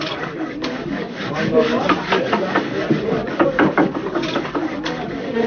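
Hand tools scraping and shaving wood during woodcarving: a quick, irregular run of rasping strokes, several a second.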